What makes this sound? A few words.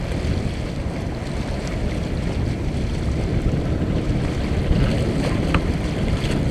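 wind and water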